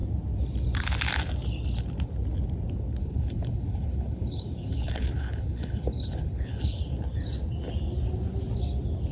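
Small birds chirping again and again, with a loud crunchy bite of toast about a second in and a couple of fainter crunches of chewing later.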